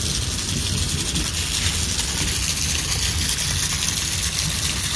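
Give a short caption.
Steady rain falling on shallow floodwater: a continuous even hiss with a low rumble underneath.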